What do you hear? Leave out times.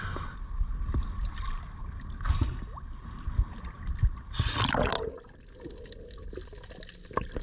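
Sea water sloshing and gurgling around a camera at the surface.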